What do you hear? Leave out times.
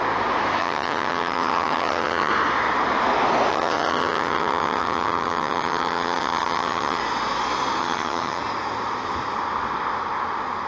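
Emergency ambulance siren sweeping up and down as it moves away and fades into the distance, over steady road-traffic noise from passing cars.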